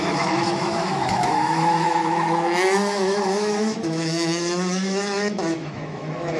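Peugeot 208 rally car engine revving hard and rising and falling in pitch as the car slides sideways through a tight tarmac course, with tyres squealing. The engine note drops sharply near the end, then climbs again.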